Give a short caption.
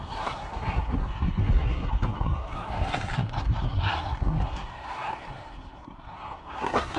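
Toy-grade 4x4 RC monster truck driving on gravel: its small electric motor and gears whine up and down with the throttle, and the tyres crunch on the gravel.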